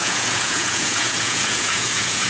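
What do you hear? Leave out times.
Several battery-powered Plarail Advance toy trains running on plastic track.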